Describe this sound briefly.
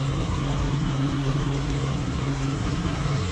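Helicopter running steadily: a constant loud engine and rotor drone over a steady low hum, with no change throughout.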